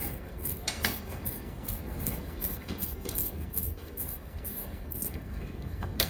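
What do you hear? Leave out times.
Storm heard from indoors.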